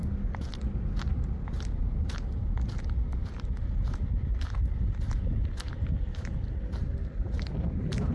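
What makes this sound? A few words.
footsteps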